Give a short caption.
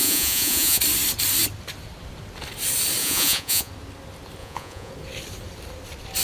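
HVLP gravity-feed spray gun hissing as it sprays acrylic enamel onto steel wheels, in bursts cut by short pauses as the trigger is let off between passes.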